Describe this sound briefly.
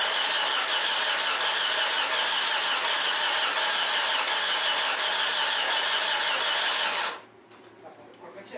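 Starter motor cranking the Mitsubishi Chariot's newly fitted engine on its first start attempt.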